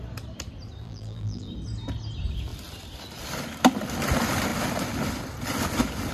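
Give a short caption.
Small birds chirping on and off over a low steady hum.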